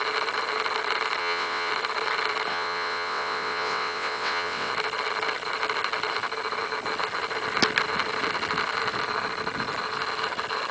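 A vehicle engine idling steadily, with one sharp click about seven and a half seconds in.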